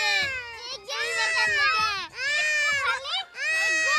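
Toddler crying in long, high-pitched wails, about one a second, with short catches of breath between them.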